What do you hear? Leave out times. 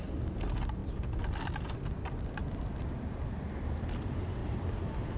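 Xootr kick scooter's wheels rolling over sidewalk pavement, with a steady rumble and city street traffic behind.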